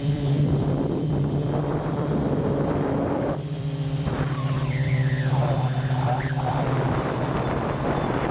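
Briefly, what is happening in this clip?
Drone's propellers and motors humming steadily in flight, heard from the drone's own microphone, with a slight shift in pitch now and then.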